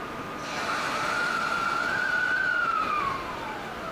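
Electric train's motors whining as it starts to move off, over a hiss: one tone rises in pitch, holds, then slides steadily down.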